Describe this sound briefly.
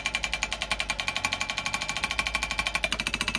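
Excavator-mounted hydraulic breaker hammering rapidly on bedrock, breaking it up, with the digger's engine running underneath.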